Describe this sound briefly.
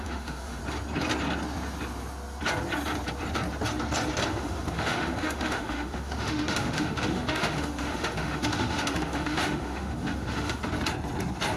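A Kobelco hydraulic excavator's diesel engine runs steadily while its steel bucket digs and scrapes through rocky soil.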